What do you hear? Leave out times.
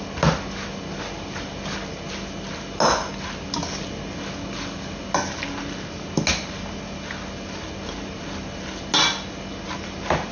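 A utensil clinking and scraping against a stainless steel mixing bowl, stirring a thick ground pork and carrot filling, with irregular sharp clinks that ring briefly.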